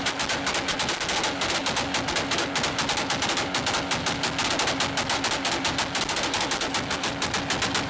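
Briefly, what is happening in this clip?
Toyota Supra held on its two-step launch limiter.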